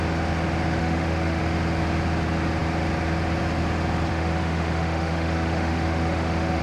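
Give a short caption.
Touring aircraft's piston engine and propeller running steadily in cruise, heard from inside the cabin as an even, unchanging hum with a strong low tone.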